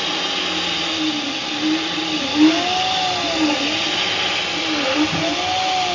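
Prusa MK4 3D printer printing a single-walled cylinder: its stepper motors whine in pitch arcs that rise and fall over and over as the print head traces the circle, over a steady hiss.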